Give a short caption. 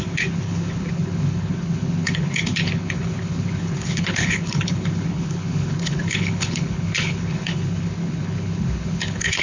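Knife blade cutting into a bar of soap.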